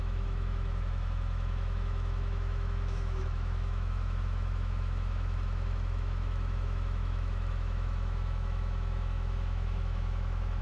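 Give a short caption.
New Holland skid steer's diesel engine running steadily while its hydraulic auger attachment drills a post hole.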